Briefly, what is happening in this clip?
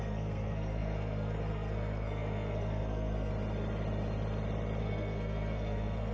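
Chainsaw cutting through a firewood pole, its pitch rising and falling as it loads up in the cut and revs back.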